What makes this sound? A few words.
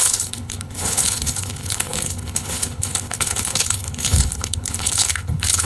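rustling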